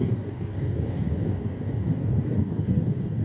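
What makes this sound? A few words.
vehicle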